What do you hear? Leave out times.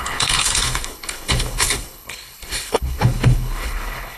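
Typing on a computer keyboard: runs of quick key clicks broken by two short pauses.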